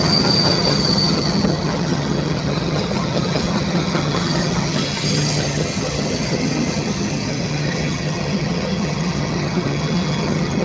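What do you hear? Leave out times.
Coal train hopper cars rolling past at close range with a loud, steady rumble. Several high, thin wheel squeals come and go through it.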